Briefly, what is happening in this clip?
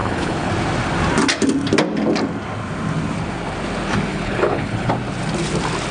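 A fishing boat's engine running with a steady low drone.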